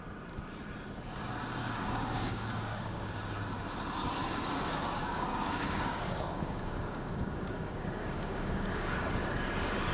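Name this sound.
rushing noise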